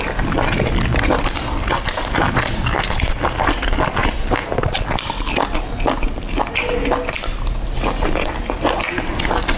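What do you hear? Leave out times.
Chewing and biting of soft steamed dumplings dipped in chili sauce, picked up close to the mouth, with many small mouth clicks throughout.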